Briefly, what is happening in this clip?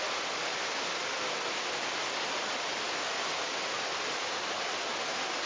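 Small waterfall pouring over rocks into a shallow stream: a steady, unbroken rush of falling water.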